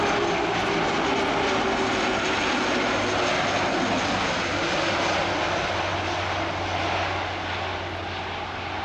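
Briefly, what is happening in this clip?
Boeing 747-400F four-engine jet freighter on take-off, its engine noise falling in pitch as it pulls away.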